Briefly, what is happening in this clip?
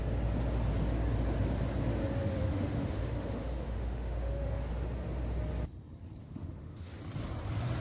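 A tractor's engine running steadily as it drives through a flooded ford, its wheels churning up rushing, splashing water.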